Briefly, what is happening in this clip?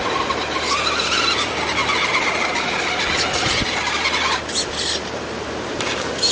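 Whine of a radio-controlled rock crawler's electric motor and gears, wavering up and down in pitch, over outdoor noise.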